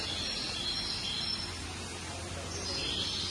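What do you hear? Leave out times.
Steady ambient background with a low hum, and faint high chirping in two spells.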